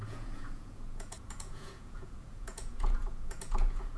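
Computer keyboard keys clicking as a password is typed, in short irregular runs of keystrokes.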